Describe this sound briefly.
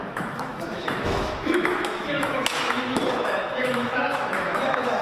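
Table tennis balls clicking off bats and tables in a quick, irregular patter of strikes. More than one rally is going on at once.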